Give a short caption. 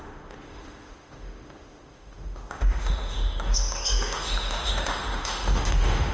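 Table tennis play: the celluloid-type ball clicking off the bats and the table, with shoes squeaking on the court floor.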